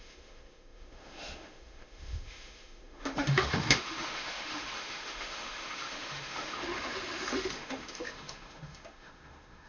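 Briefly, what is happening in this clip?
Close-coupled toilet flushing.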